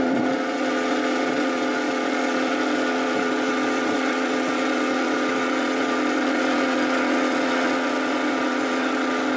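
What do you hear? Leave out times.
Boat motor running at a constant speed, a steady, unchanging drone over a rushing noise.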